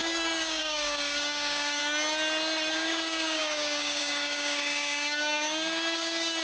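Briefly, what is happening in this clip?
Small handheld electric power tool running without a break with a steady high whine.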